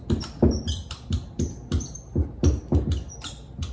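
Dry-erase marker squeaking and scratching on a whiteboard as words are written, in a quick irregular run of short strokes, about four a second.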